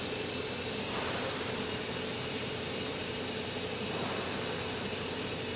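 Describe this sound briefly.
Hurco VMX30U five-axis CNC machining centre running with its spindle milling a part held in a vise.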